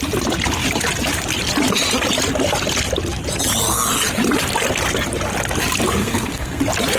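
River waves lapping and splashing against the shore in a steady, noisy wash.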